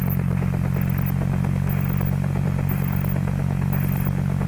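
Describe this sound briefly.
Van's RV-7's piston engine running steadily at low power on final approach.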